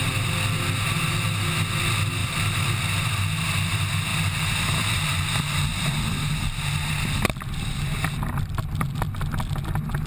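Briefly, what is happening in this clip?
Steady drone of a small aircraft's engine and propeller.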